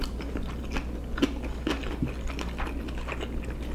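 Close-miked chewing of sushi rolls: soft, irregular wet mouth clicks and smacks, several a second.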